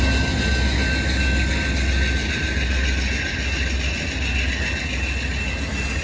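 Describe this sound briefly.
CN freight train passing close by, led by an EMD SD75I and a GE C44-9CWL diesel locomotive.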